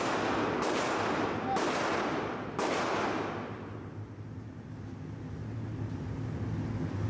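Four gunshots about a second apart, echoing in an indoor shooting range, followed by a steady low hum.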